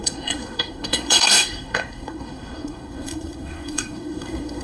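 A metal fork clicking and clattering against a ceramic plate: a few light clicks, one loud short clatter about a second in, then a few fainter clicks.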